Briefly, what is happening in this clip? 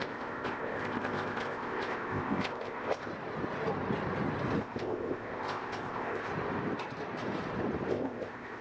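Track-laying machine running as it creeps along laying concrete sleepers and steel rail: a steady, loud mechanical running noise with frequent metallic clanks and clicks throughout.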